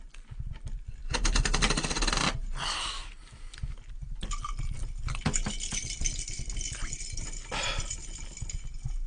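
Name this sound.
tableware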